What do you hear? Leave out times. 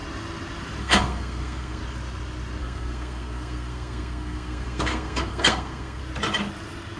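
Komatsu PC200 excavator's diesel engine running steadily under working load as the bucket digs at a tree's roots.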